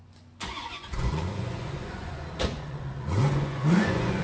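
C4 Corvette V8 starting about half a second in and settling into a steady idle, then briefly revved twice near the end. The mufflers are still on, so this is the exhaust before the straight-pipe delete.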